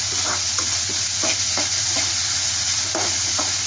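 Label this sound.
frying food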